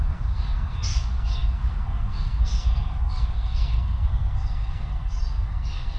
10:17 Berlin, Buch, Moorlinse - pond, wetland ambience